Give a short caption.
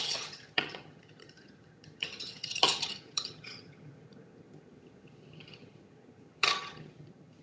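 A spoon and ladle clinking and knocking against glass bowls and a metal pressure cooker in scattered, irregular strikes, a few of them leaving a short metallic ring.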